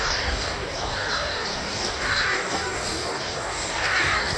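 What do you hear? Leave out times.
Birds calling, among them harsh crow caws and short chirps scattered throughout, over a steady hiss of flowing river water.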